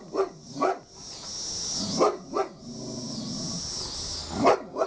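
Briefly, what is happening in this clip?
American bulldog barking repeatedly in bursts of two or three loud barks.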